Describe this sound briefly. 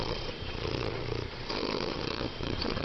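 Domestic cat purring, swelling and easing with each breath.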